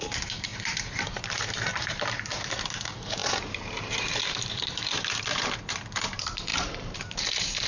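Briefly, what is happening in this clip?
Aluminium foil crinkling and rustling as it is unwrapped from coated two-stroke engine casings, with small clicks and knocks of the metal parts on the workbench.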